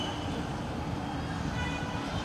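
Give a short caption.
Steady city street traffic noise: a constant hum of passing cars and scooters.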